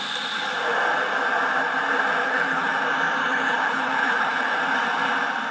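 Steady whirring hiss with no speech, holding an even level and fading away at the very end.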